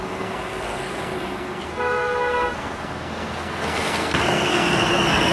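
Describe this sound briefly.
City road traffic.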